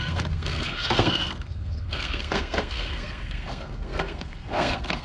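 Scale RC rock-crawler trucks grinding over loose rocks and gravel, their tyres crunching and scraping, with many irregular clicks and cracks of shifting stones over a steady low rumble.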